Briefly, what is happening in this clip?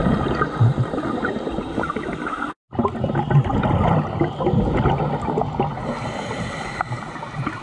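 Underwater sound heard through a dive camera's housing: a scuba diver's exhaled bubbles gurgling in irregular bursts over a steady hum.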